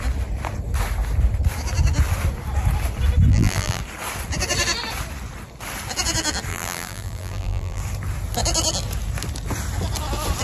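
Miniature goats bleating: four separate wavering bleats, each up to about a second long. A low thump about three seconds in is the loudest sound.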